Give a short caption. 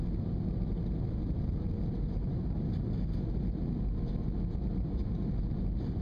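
Steady cabin noise of an Airbus airliner on final approach, a low rumble of engines and rushing air heard from a window seat.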